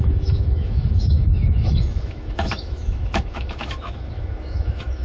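Gusty wind rumbling on the microphone, with faint bird chirps and a few sharp clicks or knocks in the second half.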